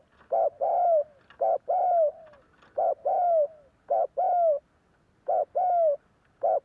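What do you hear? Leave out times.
Spotted dove cooing: two bouts of loud, quick coos, each note dropping slightly in pitch, with a run of softer coos between them.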